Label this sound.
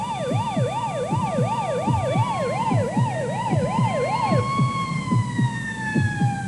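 siren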